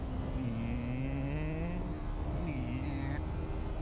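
Yamaha YZF-R3's parallel-twin engine running on the move under a steady rush of wind. Its pitch dips about half a second in, climbs again for about a second, then dips briefly once more near three seconds.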